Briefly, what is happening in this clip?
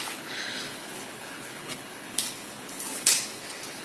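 Light handling sounds of Command picture-hanging strips being pressed onto the back of a wooden picture frame on a table.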